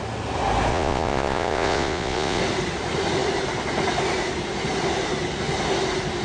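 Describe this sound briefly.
CrossCountry InterCity 125 (HST) passing.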